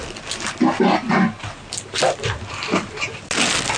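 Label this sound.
rustling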